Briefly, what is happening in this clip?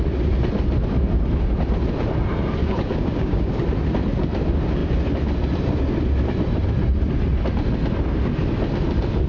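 Long freight train of loaded tank cars rolling past at close range: the steady, unbroken noise of steel wheels running on the rails, heaviest in the low end.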